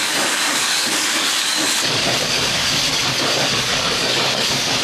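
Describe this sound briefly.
Union Pacific Big Boy articulated steam locomotive running at speed, its exhaust beating in a rapid, even rhythm.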